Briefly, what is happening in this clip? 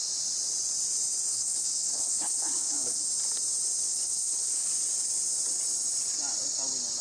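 Steady, high-pitched chorus of forest insects droning without a break.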